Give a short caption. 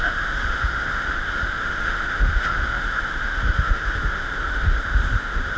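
Steady rushing of a shallow river over stones.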